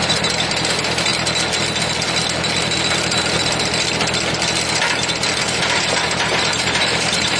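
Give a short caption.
Tractor engine running steadily, driving a PTO-powered cone screw log splitter through a chain-and-sprocket reduction as the screw bores into a log. A few sharp cracks come through as the wood splits.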